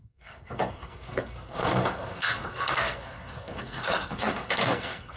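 Irregular clicks, taps and knocks of small objects being handled, about a dozen over a few seconds, the loudest ones in the middle.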